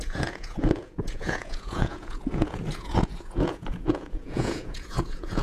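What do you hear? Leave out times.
Close-miked crunching of hard crushed ice being bitten and chewed.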